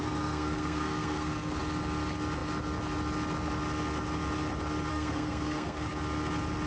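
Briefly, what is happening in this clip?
Motorboat engine running at a steady high speed, one constant pitch, over the rushing hiss of the wake and wind.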